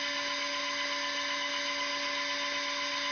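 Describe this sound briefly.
Metal lathe running at a steady speed while its tool cuts a grade 5 titanium bar: a constant whine made of several fixed pitches that does not change.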